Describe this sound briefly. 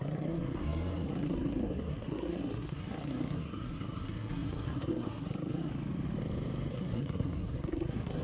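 Enduro dirt bike engine running hard and revving up and down as the bike is ridden over a rough, twisting forest trail, with clattering from the bike over the ground.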